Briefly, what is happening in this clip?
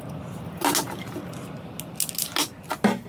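Sharp clicks and knocks as small metal and plastic parts and a thin metal rod are handled and set down on a wooden workbench.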